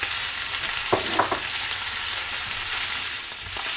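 Pork strips and sliced marinated champignons sizzling in oil in a hot frying pan, stirred with a spatula, with a couple of brief sharper sounds about a second in.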